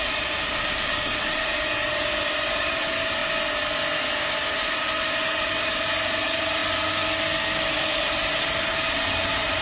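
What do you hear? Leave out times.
Romlon R590 concrete floor grinder running and grinding a concrete floor with its magnetic diamond heads: a steady motor whine over a constant grinding hiss.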